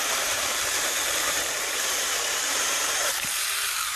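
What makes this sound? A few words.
chainsaw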